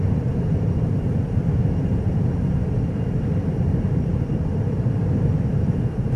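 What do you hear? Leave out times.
Jet airliner engine noise heard from inside the cabin: a steady, even rumble with a faint high whine above it.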